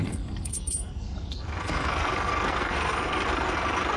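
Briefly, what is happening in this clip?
Small electric motor of a toy tractor running with a whirring drone, in two stretches.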